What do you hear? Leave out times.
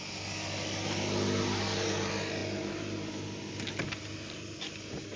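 A car passing by on the street.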